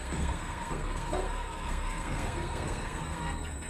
Franclens, France - Cheese making
In the "fromagerie Gojon", people are making traditional cheese called Comté Pyrimont. It's a 45 kg cheese, which needs 18 to 24 months refinement. This cheese is excellent and has a very stong odour. Here, a machine is turning each cheese, brush it with water and salt, and replace it back to the good place.
13 June 2017, ~10:00